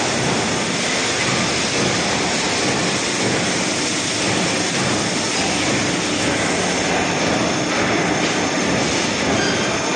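Steady machine noise from a running Amada EML Z3510NT CNC punch press line, an even whirring rush with no distinct punch strokes; a faint steady hum comes in about halfway through.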